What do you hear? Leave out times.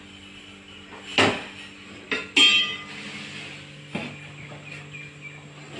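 Aluminium idli pot and lid clanking as the filled idli plates go in and the lid is put on: four sharp metal clanks.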